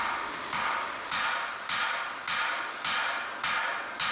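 A hammer peening the torch-heated end of a steel rivet into a mushroom head: eight even, ringing blows a little under two a second, over the steady hiss of a gas torch held on the rivet end.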